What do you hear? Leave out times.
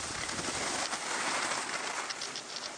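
Wind buffeting the microphone of a skier going fast downhill, a loud steady rush mixed with the hiss of skis on snow.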